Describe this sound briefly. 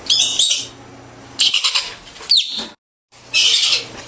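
Arctic ground squirrel calling: short, high chirps alternating with groups of three or four harsh, rapid chattering bursts.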